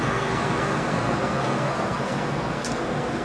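Steady hiss of a running room air conditioner, with one faint short tick about two and a half seconds in.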